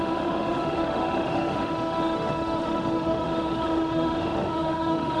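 Electric train's nose-suspended (tsurikake) traction motors and gears whining at a steady pitch as the train runs at speed, over the rumble of wheels on the rails, heard from inside the car.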